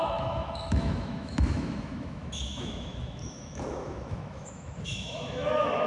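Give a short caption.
A basketball being dribbled on a hardwood gym floor.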